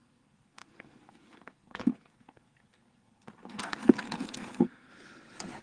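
Paper and cardboard packaging rustling and crinkling as items are handled and lifted out of a cardboard box, with a few light knocks. The crinkling is busiest a little past the middle, after a mostly quiet start.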